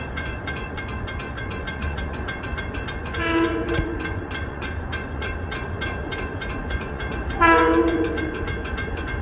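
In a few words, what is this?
crossing bell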